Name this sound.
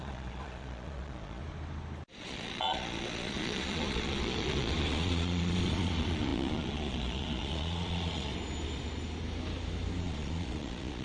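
vehicle engine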